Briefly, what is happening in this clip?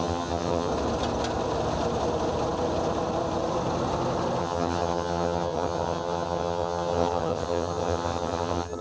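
1966 Dodge A100's engine running steadily just after a cold start, having sat unused for a while.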